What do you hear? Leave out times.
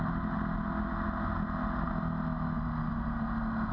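Ducati 848's 90-degree L-twin engine running steadily at road speed under wind rush.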